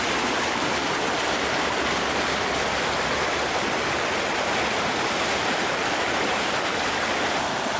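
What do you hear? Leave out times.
A swollen creek in high water rushing and churning past, a steady noisy rush of flowing water.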